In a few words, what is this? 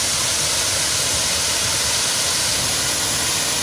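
waterfall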